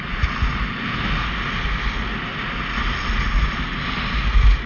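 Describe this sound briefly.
Skis hissing and scraping over groomed snow in a fast descent, the hiss swelling and dipping with each turn, while wind rumbles on the microphone.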